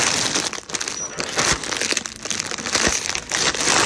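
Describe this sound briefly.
Clear plastic packaging crinkling in irregular bursts as plastic-wrapped bedding sets and fabrics are handled.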